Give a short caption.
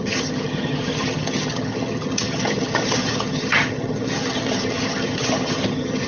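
Nylon daypack being handled, its fabric rustling, with a few sharp clicks from the plastic sternum-strap slider and buckle.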